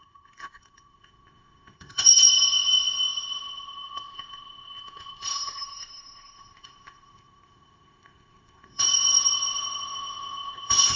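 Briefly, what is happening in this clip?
Chrome service bells (desk bells) rung by cats pressing them with their paws.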